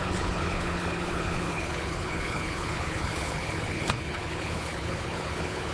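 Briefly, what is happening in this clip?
Heavy construction vehicle's engine running: a steady low rumble, with a thin whine above it that slowly rises and falls in pitch.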